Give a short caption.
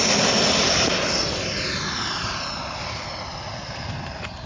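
Electric ducted fan (Schübeler impeller) of a radio-controlled M-346 model jet whining at high power.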